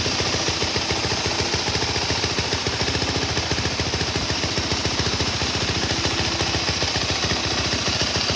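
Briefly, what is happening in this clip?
Yamaha YZ450F's 450 cc single-cylinder four-stroke engine idling steadily, a fast, even run of exhaust pulses.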